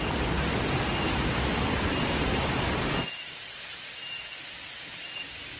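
Steady rushing noise of flowing water from a stream and waterfall. About three seconds in it drops suddenly to a quieter, thinner hiss. A faint high chirp repeats about once a second throughout.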